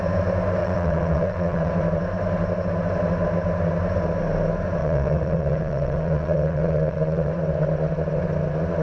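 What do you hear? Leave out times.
Multirotor drone motors and propellers running steadily, picked up by the camera mounted on the drone: a constant buzz with a faint high whine over it.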